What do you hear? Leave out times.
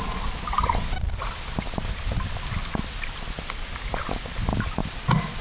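Underwater sound of a clear river picked up by a submerged camera: a low rumble of moving water with irregular short clicks and pops.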